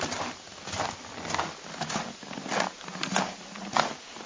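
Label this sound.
footsteps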